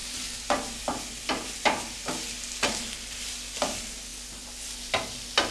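Wooden spatula knocking and scraping in a frying pan as chicken, peppers, onions and garlic are stirred, about ten short, irregular knocks over a faint sizzle of the food frying.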